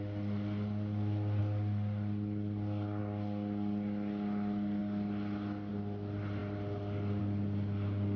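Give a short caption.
de Havilland Canada DHC-6 Twin Otter's twin PT6A turboprops at takeoff power, a loud, steady, deep propeller drone during the takeoff run.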